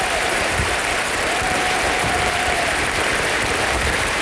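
A large audience applauding: steady, dense clapping from a packed hall.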